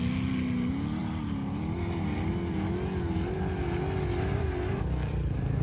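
Off-road vehicle engine revving hard as it climbs a steep sand dune. Its note rises slowly and wavers up and down with the throttle, then drops away about five seconds in, over a steady low rumble.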